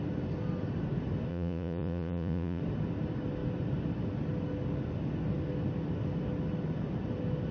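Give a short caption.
Steady engine and airflow noise inside the cabin of a Boeing 737 MAX 8 climbing after takeoff, from its CFM LEAP-1B turbofans, with a steady hum running through it.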